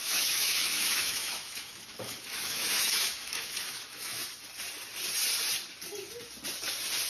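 Wrapping paper rustling and tearing as presents are unwrapped, in uneven swells of crinkly noise.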